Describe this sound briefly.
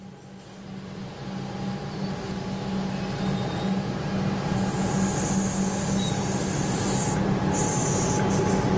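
Electric suburban trains.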